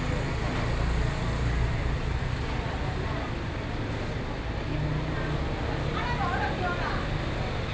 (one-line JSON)
{"title": "Heping Rd., 羅東鎮仁和里 - Walking in the traditional market", "date": "2014-07-27 10:33:00", "description": "Walking through the traditional market, Traffic Sound\nSony PCM D50+ Soundman OKM II", "latitude": "24.67", "longitude": "121.77", "altitude": "14", "timezone": "Asia/Taipei"}